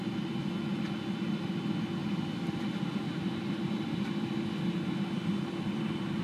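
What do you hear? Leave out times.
Steady in-cabin noise of a Boeing 777-300ER on final approach, a low even rush of airflow and engines at approach power with a faint steady high whine over it.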